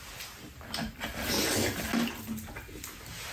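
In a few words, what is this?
cutlery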